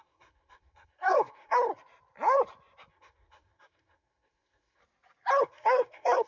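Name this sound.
dog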